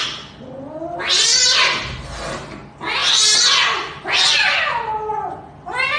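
A cat yowling and screeching in about five loud cries, each with a wavering, bending pitch. These are the defensive screams of a cornered cat warning off another cat. The sound cuts off abruptly near the end.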